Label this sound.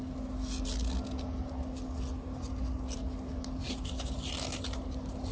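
watch strap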